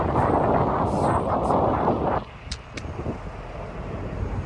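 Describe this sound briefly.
Road traffic going by, with wind buffeting the microphone.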